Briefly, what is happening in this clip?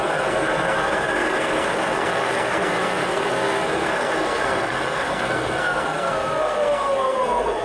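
Toyota Prius hybrid transaxle spinning under electric motor power.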